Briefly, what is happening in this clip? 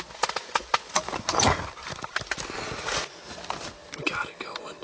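Rustling of the pop-up ground blind's fabric and irregular plastic and metal clicks as an Ozonics ozone unit is mounted on a blind bar.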